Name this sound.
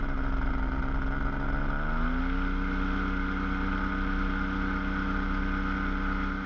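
paramotor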